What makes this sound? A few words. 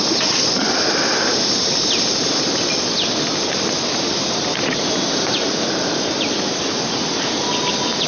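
insects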